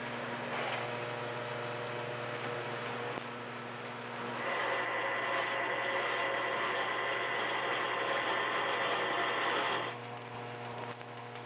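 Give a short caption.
MIG welding on steel tube: a steady arc hiss and crackle over a constant electrical hum.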